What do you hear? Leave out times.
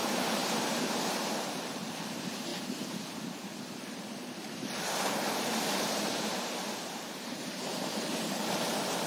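Small surf breaking and washing up a sandy beach.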